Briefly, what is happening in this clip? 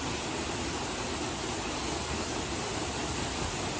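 Large wooden water wheel, nearly 10 m across, turning, with water rushing and splashing through it in a steady wash of sound.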